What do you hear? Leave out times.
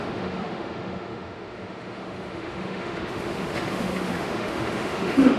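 Breaded pork cutlets deep-frying in canola oil, a steady sizzling and bubbling that swells and eases.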